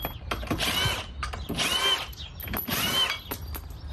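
Cordless power wrench undoing a car's wheel bolts: three short runs about a second apart, each a whine that rises and falls.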